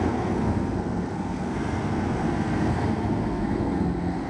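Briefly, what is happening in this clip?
Diamond Z wood waste grinder with its Caterpillar 3412 diesel running under load as logs and brush are fed in and ground. The result is a loud, continuous drone of heavy machinery that holds steady throughout.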